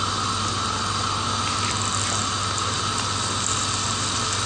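Chopped onions sizzling quietly in hot oil in a cooking pot, a steady soft hiss with a faint crackle now and then.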